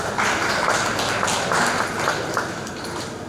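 Audience applauding in a hall, with several sharp, louder clicks standing out through the middle.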